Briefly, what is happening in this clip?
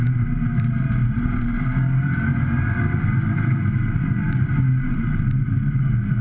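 Track-prepped BMW E30's engine heard from inside the cabin during a hard autocross run.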